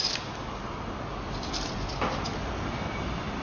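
Steady low rumble of city street traffic heard from an apartment balcony, with a brief knock about two seconds in.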